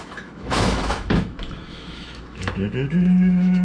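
A short rustle and a sharp knock about a second in, as a kitchen knife is taken up to cut chicken on a wooden cutting board. From about three seconds in, a man hums one note that rises and then holds steady.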